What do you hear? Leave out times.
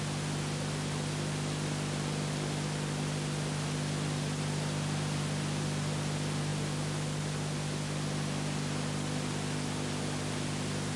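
Steady hiss with a low electrical hum and nothing else, the noise floor of an old silent film copied to videotape.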